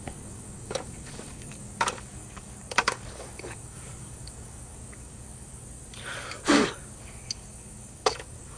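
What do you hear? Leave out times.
Metal hand tools clicking and clinking as a socket wrench is handled and set down, and small parts are rummaged in a plastic organizer box: scattered short knocks.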